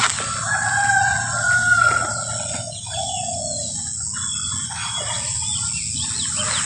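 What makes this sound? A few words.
rooster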